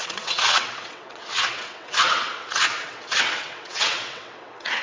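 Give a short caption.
A knife slicing through a head of raw green cabbage and striking a plastic cutting board.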